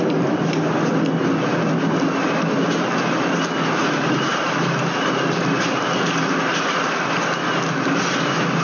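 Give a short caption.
Storm wind and rain as a steady rushing noise.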